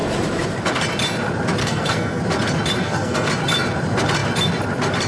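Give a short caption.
Belt-driven ore-processing machinery running with a steady mechanical clatter.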